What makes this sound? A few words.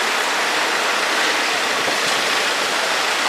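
ambient noise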